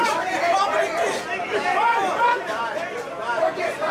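Many voices of ringside spectators talking and calling out over one another.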